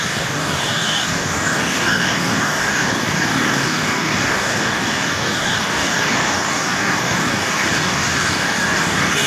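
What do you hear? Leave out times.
Steady engine and road noise of a motorcycle riding through city traffic, with vehicle horns tooting now and then.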